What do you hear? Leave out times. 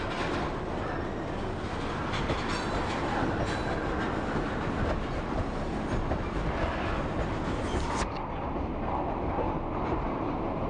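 Freight train of tank cars rolling past close by.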